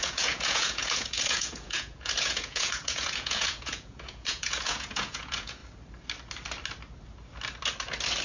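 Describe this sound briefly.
Protective plastic wrap being worked and peeled off a drone's remote controller: rapid, irregular crinkling and crackling.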